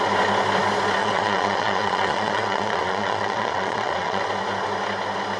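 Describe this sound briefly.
Diesel engine sound from the O-scale German railbus model's Lenz DCC sound decoder, running steadily at idle.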